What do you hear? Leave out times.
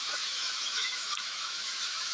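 Steady rushing noise of river water and wind on a moving open tour boat, with a few sharp clicks.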